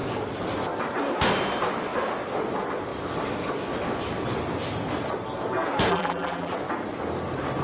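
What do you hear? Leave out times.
Air hammer hot-forging a red-hot carbon-steel flange blank.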